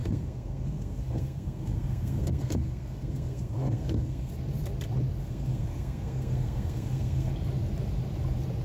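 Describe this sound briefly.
Inside a moving car on a wet, flooded street: a steady low rumble of engine and tyres on water.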